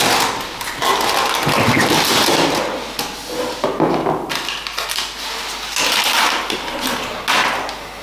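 Cardboard packaging rustling and scraping, with a few light knocks, as the vacuum body is pulled out of its box and its cardboard inserts.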